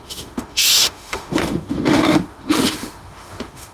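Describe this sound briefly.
Clear rigid plastic garden cloche sections being handled and set in place over a soil bed.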